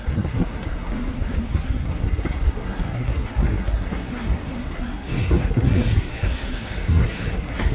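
Wind buffeting the microphone as a low rumble, with irregular thumps and a faint steady hum, and a brief hiss about five and a half seconds in.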